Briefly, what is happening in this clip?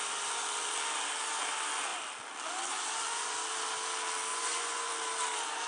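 Corded electric chainsaw cutting through a pecan log.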